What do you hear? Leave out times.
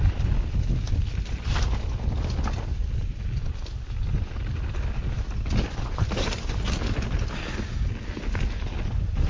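Mountain bike riding down a rough dirt trail, heard on an action camera: heavy wind buffeting on the microphone with frequent knocks and rattles from the bike over roots and rocks.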